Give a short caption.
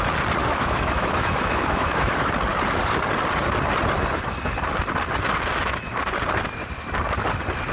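Wind buffeting the microphone of a moving motorcycle, with road and engine noise underneath.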